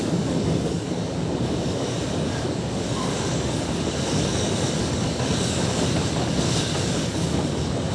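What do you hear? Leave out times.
Freight train tank cars and boxcars rolling steadily across a steel girder bridge: a continuous rumble of wheels on rail, with occasional clicks.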